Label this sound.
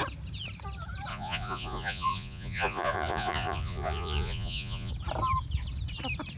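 chicken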